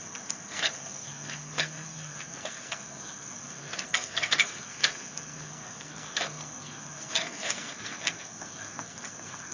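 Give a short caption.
Scattered clicks and light rattles from a wire live-trap cage as a dog noses and paws at it.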